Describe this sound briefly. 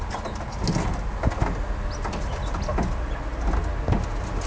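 Domestic quails pecking at a green onion stalk held through wire cage bars: irregular, sharp pecking clicks with the birds shuffling about in the cage.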